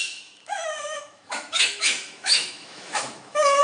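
Baby macaque crying: short wavering, whimpering calls with harsh noisy squeals between them, and a louder cry near the end.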